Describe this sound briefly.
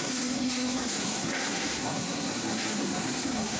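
Steady, loud hum of industrial machinery from a robot-loaded metal-spinning cell, with a few short hisses through it.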